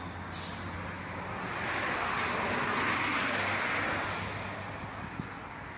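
Road traffic: a passing vehicle grows louder to a peak about two and a half to three and a half seconds in and then fades, over a steady low hum.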